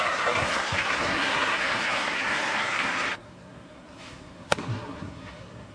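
Crowd applauding in an indoor arena, cut off suddenly about halfway through; about a second later a single sharp tennis racket strike on the ball as a serve is hit.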